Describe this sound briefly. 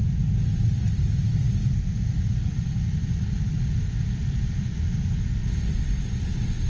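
Cabin noise of a single-engine propeller plane landing and taxiing: a steady, loud engine and propeller drone.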